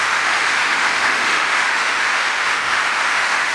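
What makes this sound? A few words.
applause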